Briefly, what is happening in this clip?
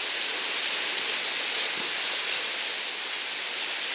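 Steady hiss of light rain falling, even and unbroken with no distinct drops or engine note.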